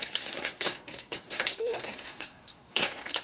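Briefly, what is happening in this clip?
Scissors cutting open a crinkly plastic Calbee potato chip bag: dense, irregular crackling and crinkling of the bag.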